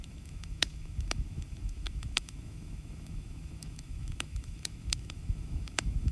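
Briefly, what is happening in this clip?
Wood campfire burning, crackling with irregular sharp pops, several of them loud, over a low rumble.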